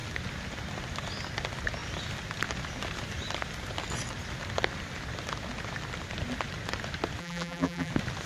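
Light rain falling on wet leaves and water-filled plant pots: faint, irregular drop taps over a steady hiss.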